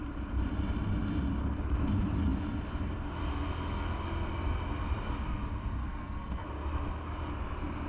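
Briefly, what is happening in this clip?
Motorcycle running under way through city traffic, a steady low engine and road noise that rises and dips a little with the throttle.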